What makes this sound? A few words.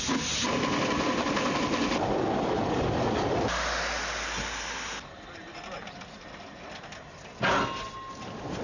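steam locomotive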